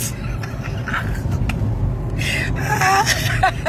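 A person's voice making short, high-pitched vocal sounds in the second half, over a steady low rumble.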